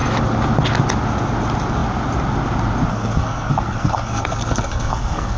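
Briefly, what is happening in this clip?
Hoofbeats of a saddled horse circling on grass.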